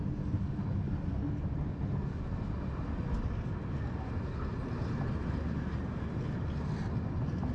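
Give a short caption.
A train rolling past: a steady heavy rumble of the wagons, with scattered clicks from the wheels on the track.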